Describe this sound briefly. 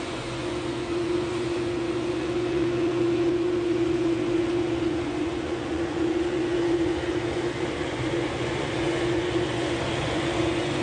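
Boeing 787 airliner's turbofan engines at taxi idle.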